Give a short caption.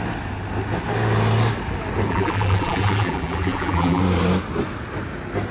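Heavy diesel truck engine running hard.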